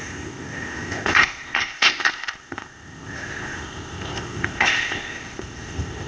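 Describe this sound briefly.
Stunt scooter deck and wheels smacking and clattering on the concrete of a skatepark bowl.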